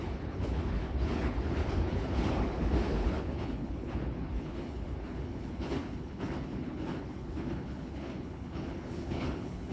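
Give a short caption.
Hankyu 9300-series electric train running, heard inside the car by the doors.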